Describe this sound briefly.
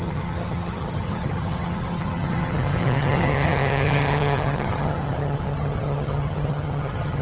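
Mercedes-Benz G550's V8 SUV driving on a road.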